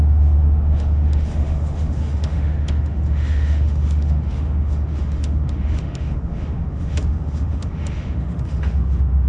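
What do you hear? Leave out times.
2004 Yamaha V-Star 1100's air-cooled V-twin engine running at idle, just after its carburettors were cleaned.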